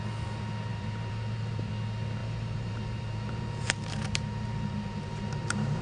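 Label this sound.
jet engine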